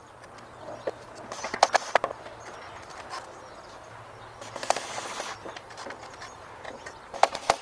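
Knocks and clatter on the wooden playset fort as it is worked on, coming in small clusters a few seconds apart, with a brief hissing rush near the middle.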